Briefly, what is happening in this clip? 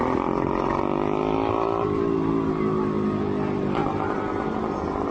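Motorcycle engines running in a group ride.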